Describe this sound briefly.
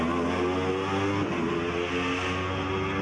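Wolf Thunder E2SS 1000 race car's 1000 cc motorcycle-derived engine revving hard up a hillclimb. Its pitch climbs and drops again and again as it accelerates and slows for bends.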